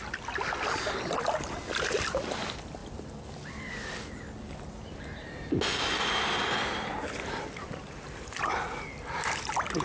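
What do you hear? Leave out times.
Water splashing and trickling as a large mirror carp is lifted out in a wet sling.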